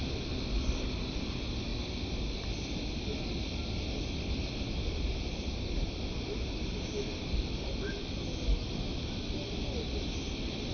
五福橋, 五結鄉利澤村 - Night of farmland
Night of farmland, Traffic Sound, Birds, Frogs
Zoom H6 MS+ Rode NT4